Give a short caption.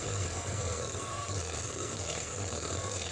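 A few light taps and knocks.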